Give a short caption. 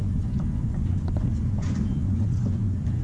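An engine running steadily nearby, a constant low hum.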